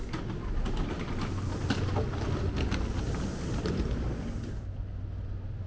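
Steady low rumble and hum inside a stopped electric train car, with a few faint clicks; the higher hiss drops away about four and a half seconds in.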